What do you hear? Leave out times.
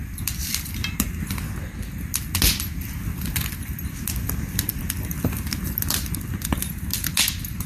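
Wood campfire burning and crackling, with sharp pops at irregular intervals over a low rumble.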